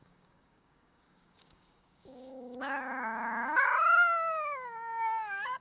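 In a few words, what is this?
puppy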